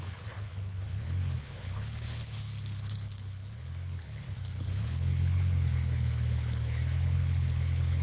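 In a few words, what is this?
UTV engine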